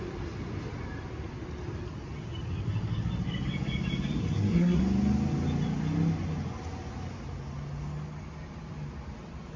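A motor vehicle passes on the street, its engine note rising as it accelerates and loudest around the middle, over a steady low traffic rumble.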